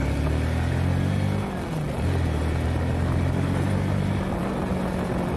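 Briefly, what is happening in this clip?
Motorcycle engine heard from on board while riding, its note rising and falling several times as the throttle opens and eases off, with wind rushing over the microphone.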